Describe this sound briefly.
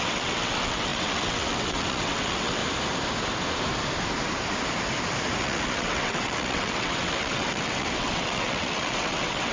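Ocean surf washing onto a sandy beach: a steady rushing noise that swells and eases gently.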